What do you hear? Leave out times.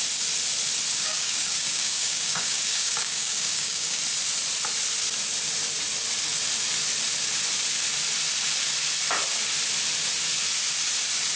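Minced pork and garlic sizzling in oil in a nonstick frying pan, stirred with a wooden spatula that gives a few light knocks and scrapes against the pan.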